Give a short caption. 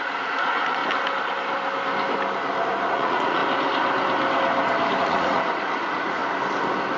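A lash-up of four Clyde EMD 49 class diesel-electric locomotives hauling a grain train at low speed, engines running with wheel and rail noise, growing louder as they approach.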